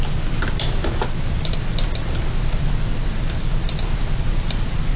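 About eight short clicks of a computer keyboard and mouse, most of them bunched in the first two and a half seconds, over a steady low hum.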